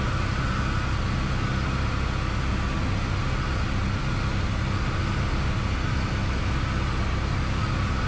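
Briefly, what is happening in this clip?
Embraer Tupi's single four-cylinder Lycoming O-360 piston engine and propeller running steadily in cruise descent, heard from inside the cabin as a loud continuous drone.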